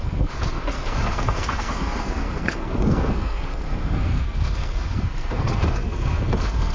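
Mountain bike running fast down a dirt trail: wind buffeting the camera microphone, tyres rumbling over the ground, and frequent short knocks and rattles from the bike over bumps.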